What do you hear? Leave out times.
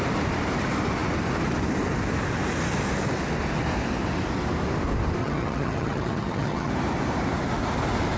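Ocean surf breaking onto a rocky shore in a continuous rushing wash, with wind buffeting the microphone.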